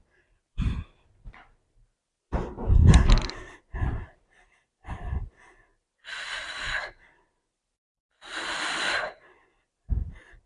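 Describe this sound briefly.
A woman breathing hard from exertion during a dumbbell split-squat set, heard close on a clip-on microphone.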